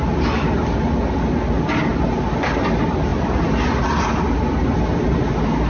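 Chef's knife cutting down through wrapped cheese slices onto a cutting board: a few short, sharp knocks spaced about a second apart, over a steady low background hum.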